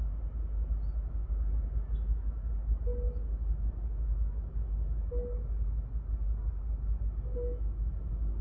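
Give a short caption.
Low, steady rumble of idling trains at a rail station.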